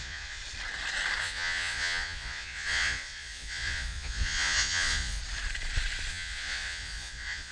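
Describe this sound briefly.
Skis hissing and scraping over snow on a downhill run, swelling and fading with each turn, over a steady low wind rumble on the microphone.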